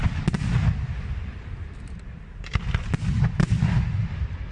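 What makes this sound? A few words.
fireworks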